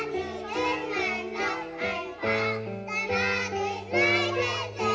Berlin, Urbanstr., Nachbarschaftshaus - Sommerfest, kids choir
sommerfest (summerparty), kindergaren choir performing, kids of age 2-5